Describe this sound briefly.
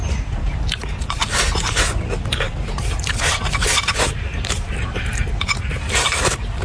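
Close-mic eating sounds.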